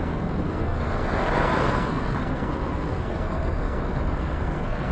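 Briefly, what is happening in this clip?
Steady road and engine noise of a moving car as picked up by a dashcam inside the cabin.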